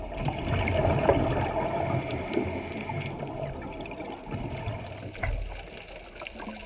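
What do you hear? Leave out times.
Muffled underwater noise picked up through a GoPro's waterproof housing, with irregular low surges of scuba divers' exhaled bubbles rising from their regulators.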